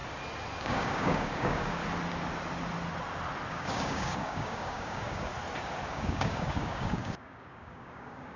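Car and traffic noise: a rough, loud rumble of vehicles moving nearby, swelling twice, with a brief steady engine hum. It drops suddenly to quieter outdoor background near the end.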